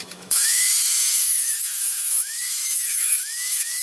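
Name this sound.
power tool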